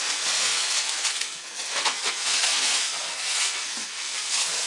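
Thick plastic vacuum-packing wrap crinkling and rustling as it is pulled and cut away from a compressed foam mattress. The sound swells and eases in irregular surges.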